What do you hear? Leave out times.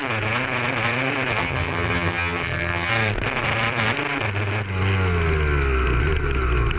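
Motocross dirt bike engine ridden hard on a dirt track, its revs climbing and dropping again and again as the throttle is opened and closed through gear changes, with a few brief knocks or gusts along the way.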